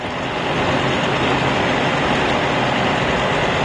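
Road traffic: pickup trucks driving past, a steady wash of engine and tyre noise that fades in at the very start.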